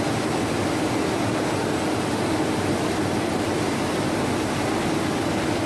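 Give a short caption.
Steady industrial machine noise: a continuous hum with a hiss over it, unchanging throughout.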